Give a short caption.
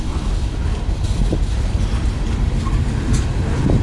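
Freight cars of a CSX mixed freight train, centerbeam lumber flatcars and refrigerated boxcars, rolling past close by. Their steel wheels make a steady low rumble.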